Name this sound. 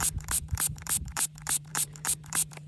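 spray bottle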